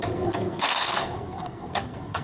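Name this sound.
impact wrench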